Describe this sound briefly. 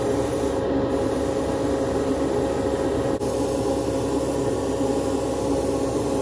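Gravity-feed airbrush spraying paint onto plastic model car parts in a hobby spray booth: a steady hiss of air over an even motor hum.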